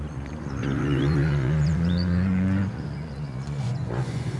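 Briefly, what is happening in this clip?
Motorbike engines accelerating.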